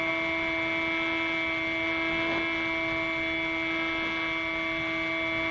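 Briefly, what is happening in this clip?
HobbyKing Sky Eye R/C plane's electric motor and propeller whining at a steady pitch in flight, heard through the onboard camera with rushing wind noise.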